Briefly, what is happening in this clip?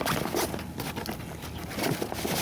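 Nylon backpack being handled and turned over on rock: rustling fabric and straps with a few short knocks.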